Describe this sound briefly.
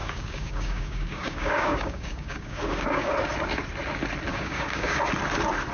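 Xiaomi 17L fabric backpack being handled: irregular bursts of fabric rustling and scraping as its compartments and zippered pockets are opened, with a few sharp clicks.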